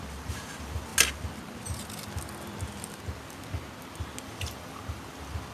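Small clicks and taps of fishing tackle being handled, with one sharp click about half a second in. Underneath is a faint low pulsing, about two beats a second.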